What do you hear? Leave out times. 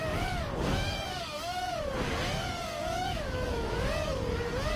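FPV racing quadcopter's four brushless motors (RotorGeek 2204 2300kv) and propellers whining as heard from the onboard camera. The pitch rises and falls constantly as the throttle is worked through turns.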